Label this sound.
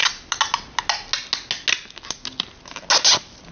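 plastic film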